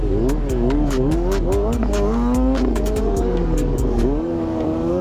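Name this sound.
motorcycle engine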